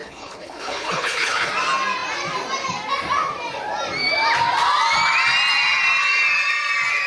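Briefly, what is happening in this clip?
A crowd of children shouting and cheering.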